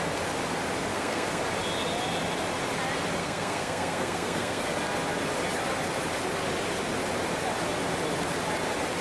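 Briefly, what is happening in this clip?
A steady, even hiss of terminal and crowd ambience with indistinct voices, broken by a few short, faint high tones.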